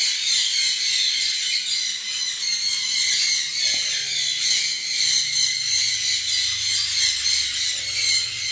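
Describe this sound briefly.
Many caged birds, parrots among them, calling all at once in a steady high chatter with shrill squeals.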